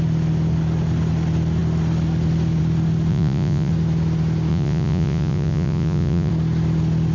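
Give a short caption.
Tow boat's engine running at a steady speed, a constant low drone that neither rises nor falls, with the rush of the churned wake water under it.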